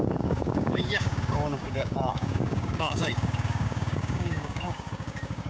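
Small motorcycle engine running steadily, with people's voices talking over it; the sound cuts off abruptly near the end.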